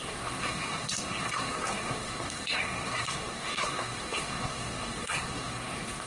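Close-miked chewing of loaded fries: soft, wet mouth clicks and smacks at irregular intervals, with one sharper click a little past four and a half seconds in.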